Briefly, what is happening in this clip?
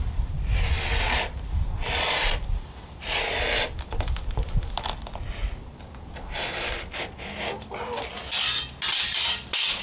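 Utility knife scoring the paper face of a sheet of green moisture-resistant drywall along a drywall T-square.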